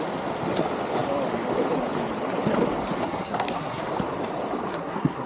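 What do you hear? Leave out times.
Shallow mountain stream running over rocks, a steady rush of water.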